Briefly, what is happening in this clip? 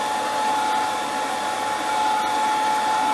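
Handheld hair dryer running steadily.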